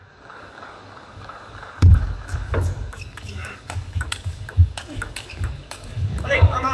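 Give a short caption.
Table tennis rallies: the plastic ball clicks off the bats and table in quick, irregular strokes.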